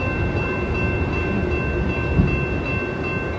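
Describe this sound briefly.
Metra commuter trains at a station platform.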